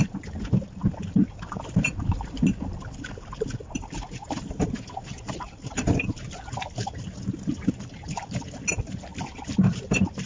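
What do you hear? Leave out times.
Tap water running into a stainless-steel sink as dish-rack parts and kitchenware are rinsed and handled, with frequent knocks and clatters.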